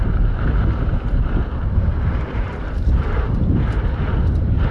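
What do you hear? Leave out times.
Wind rushing over the microphone of a camera on a mountain bike descending a dirt singletrack, with tyres rolling over the trail and frequent small clicks and rattles from the bike.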